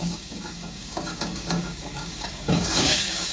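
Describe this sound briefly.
Pork and vegetables sizzling in a stainless steel wok while a metal spatula and spoon stir and scrape them, with repeated clinks and scrapes of metal on the pan.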